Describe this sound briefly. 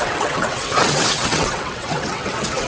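Floodwater trickling steadily.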